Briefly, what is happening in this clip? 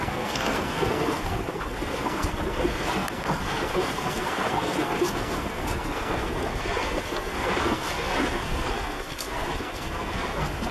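Water rushing and slapping against the hull of a small wooden Melonseed sailing skiff under way, with wind buffeting the microphone.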